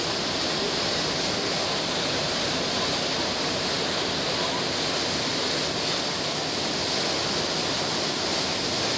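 A rubber-tyred Montreal metro train running through a tunnel, heard from inside the car as a loud, steady rushing noise with no breaks.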